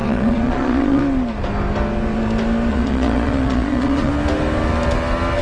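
BMW G 310 GS single-cylinder engine accelerating under way, its pitch rising, then dropping at a gear change just under one and a half seconds in and climbing slowly again, with a brief dip near the end. Low wind rumble on the microphone.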